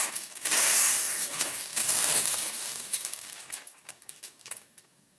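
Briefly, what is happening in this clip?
Clear plastic release liner from window film crinkling and rustling as it is pulled off and bunched up by hand.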